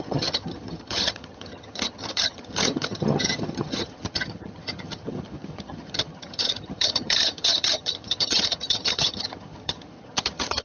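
Irregular metal clinks, knocks and scrapes from handling and fitting the sawmill's aluminium track rails, steel bunks and loose bolts. The sound cuts off suddenly near the end.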